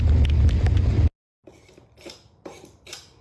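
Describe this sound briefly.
Loud steady rumbling noise with scattered faint ticks, cutting off suddenly.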